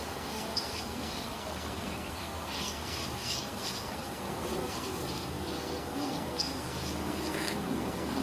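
Small birds chirping: scattered short, high chirps, with a cluster of quick notes about two to three seconds in, over a faint steady low hum.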